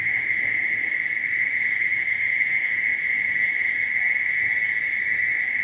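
Steady, unbroken high-pitched chirring of night insects such as crickets, holding one pitch.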